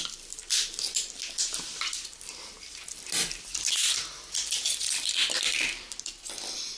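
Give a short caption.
Close-miked handling of gummy eyeball candies: clear plastic packaging crinkling and clicking, with short taps on the table and the wet sounds of a gummy being bitten and chewed.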